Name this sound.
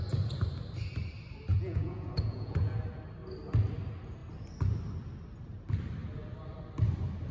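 basketball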